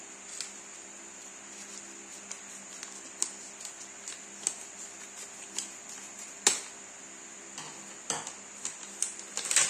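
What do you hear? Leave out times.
Plastic packaging pouch being handled and opened: sporadic crinkles and clicks.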